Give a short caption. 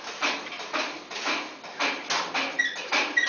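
Toothed steel rail of a plastering machine being pushed and aligned upright.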